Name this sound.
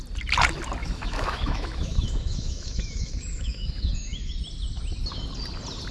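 kayak paddle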